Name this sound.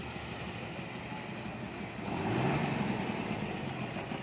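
bus engine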